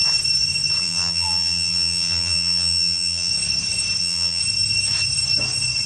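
Insects droning in a steady, unbroken high-pitched tone, with a faint short chirp about one and a half seconds in.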